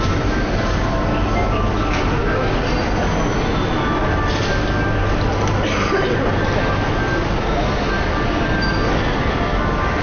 Maribor, Europark - shopping center walk
a short walk through the usual shopping center madness. the narratives of these places is almost the same everwhere, and so are the sounds.
(SD702 DPA4060)